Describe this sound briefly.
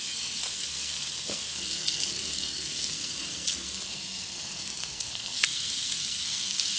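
Food frying in a hot pan: a steady sizzle.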